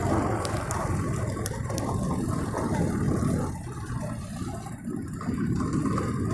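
Motorcycle engine running at low speed along a street, with a steady low rumble of wind and road noise; it quietens briefly about halfway through.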